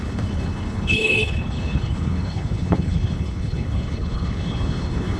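Steady road-traffic rumble with a vehicle horn honking once, briefly, about a second in. A single sharp click comes about three seconds in.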